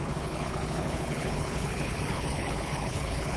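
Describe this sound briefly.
DAF XF480 truck's PACCAR MX-13 straight-six diesel engine idling steadily.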